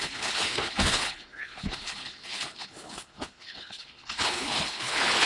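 Gift wrapping paper rustling and tearing as a present is unwrapped, loudest in the last second and a half.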